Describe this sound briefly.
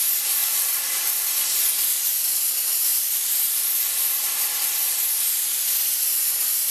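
Kärcher high-pressure cleaner with a wet blasting attachment spraying a water jet carrying sucked-up abrasive onto concrete.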